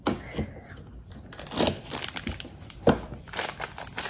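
Small plastic wrapper crinkling as it is pulled and worked at by hand to tear it open, stubborn to open without scissors. There is a sharp snap about three seconds in.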